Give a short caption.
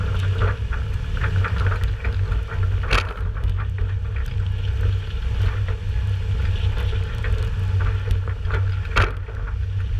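Ford 7000 tractor's diesel engine running steadily while it tows an empty trailer at road speed, with a heavy rumble from the trailer and wind on the trailer-mounted camera. Occasional sharp knocks and rattles come from the empty trailer body going over bumps.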